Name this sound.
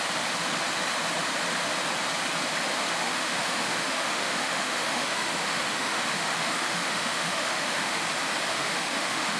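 waterfall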